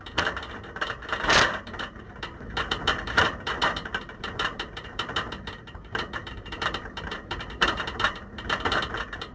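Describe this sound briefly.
Camera rattling and clattering loose in a bicycle's front basket as the bike rolls over a rough, potholed road.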